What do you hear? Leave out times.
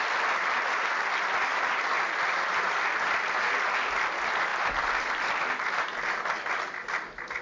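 An audience applauding at the close of a talk.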